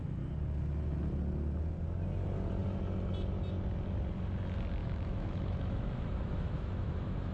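Honda ADV160 scooter's single-cylinder engine running as the bike rides along, picking up speed about one and a half seconds in, with wind and road noise.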